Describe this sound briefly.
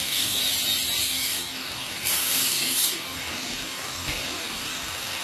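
Steady hiss with a low hum around a coal-fired furnace of molten aluminium; the hiss drops away and comes back a couple of times.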